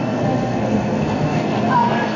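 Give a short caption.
Passenger train pulling out of a station platform: steady running noise of the train.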